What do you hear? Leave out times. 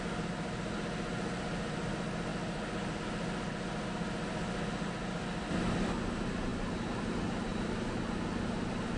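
Loud, steady drone of diesel machinery running in a ferry's engine room, with a strong low hum and several steady tones.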